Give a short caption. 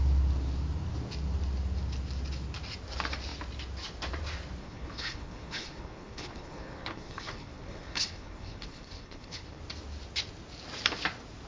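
A sheet of paper rustling and crackling in short, scattered bursts as a kitten bats and pounces at it.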